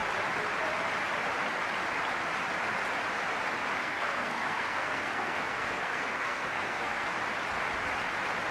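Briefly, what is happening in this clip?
Large concert-hall audience applauding, a steady even wash of clapping.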